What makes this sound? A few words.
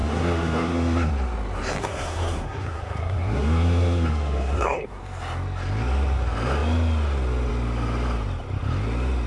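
motorcycle engine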